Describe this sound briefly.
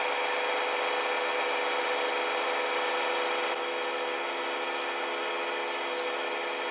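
Hydraulic press running with a steady hum and whine while its ram moves.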